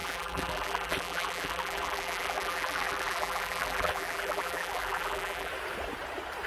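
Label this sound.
creek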